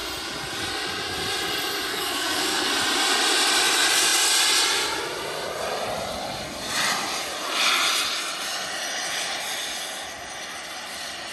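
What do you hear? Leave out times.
Turbine-powered radio-controlled model jet flying repeated low passes.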